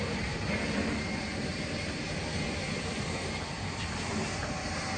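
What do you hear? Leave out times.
Sawmill machinery running steadily.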